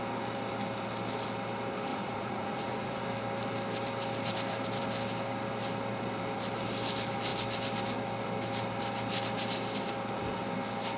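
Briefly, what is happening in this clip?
Fine brush-pen tip stroking across glossy photo paper, a dry scratchy rubbing that comes in several runs of short strokes.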